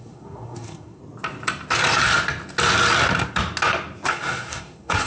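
Plastic cling film crinkling in irregular bursts as it is stretched over a glass bowl and pressed down around the rim, starting about a second in.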